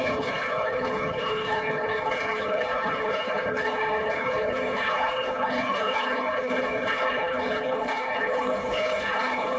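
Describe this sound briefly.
Several large church bells swinging in the tower and ringing together in a continuous peal, their strokes overlapping into a dense, steady clangour.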